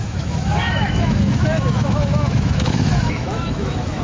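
Motorcycle engine running nearby, a steady low uneven rumble, with voices talking over it.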